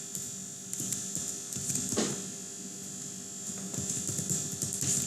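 Computer keyboard typing: scattered runs of light key clicks, with one louder key stroke about two seconds in, over a steady high hiss.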